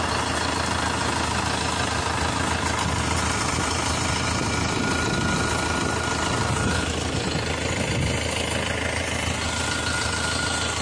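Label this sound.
tractor engine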